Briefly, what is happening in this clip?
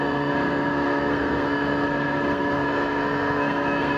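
Brushless electric motor and 13-inch propeller of an RC airplane running steadily in flight, a continuous hum of several steady tones heard from an onboard camera.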